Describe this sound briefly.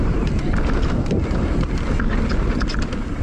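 Mountain bike riding fast down a dirt trail: steady wind noise on the microphone, the tyres running over dirt, and the bike rattling and clicking over bumps.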